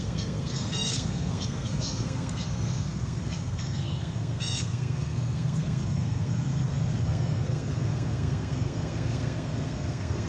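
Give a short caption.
Short high-pitched chirping animal calls, a few at a time and now and then, over a steady low rumble.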